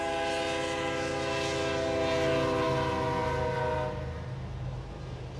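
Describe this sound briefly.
CN GE ES44DC diesel locomotives sounding their horn, a chord of several tones, for a grade crossing.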